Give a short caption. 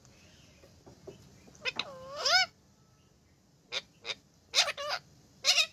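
Alexandrine parakeets calling.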